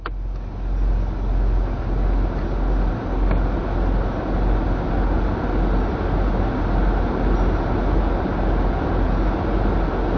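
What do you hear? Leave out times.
Four-wheel-drive vehicle driving slowly on a dirt track, heard from inside the cabin.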